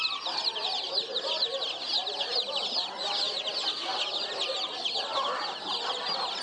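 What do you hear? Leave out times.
A crowd of baby chicks in wire cages peeping all at once: a dense, unbroken chorus of short, high-pitched falling peeps, with fainter lower calls scattered underneath.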